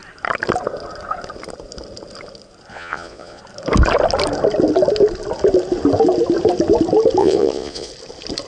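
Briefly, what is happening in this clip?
Underwater sound picked up by a submerged camera while snorkeling: muffled water movement with scattered sharp clicks and pops.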